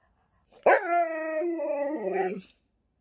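A husky-malamute gives one 'talking' howl lasting nearly two seconds. It starts sharply about half a second in, holds a steady pitch, then drops lower just before it ends.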